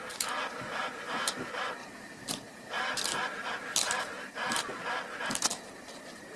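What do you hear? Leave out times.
Light jingling and clicking from a dangling wand cat toy as kittens bat and grab at it, in many small irregular clicks.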